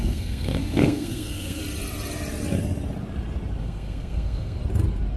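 Car driving along: a steady low rumble of engine and road noise, with a hiss that dies away about three seconds in.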